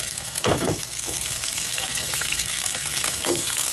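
Chunks of beef fat sizzling and crackling in hot cooking oil in a wok, the fat starting to render. There are two brief louder noises, the louder about a second in and the other near the end.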